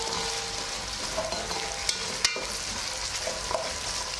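Chicken liver and sliced carrots sizzling steadily in hot oil in a nonstick pot while a spatula stirs them. A few scrapes and clicks of the spatula against the pot come through, two sharp ones near the middle.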